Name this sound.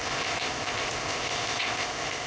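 bubble wrap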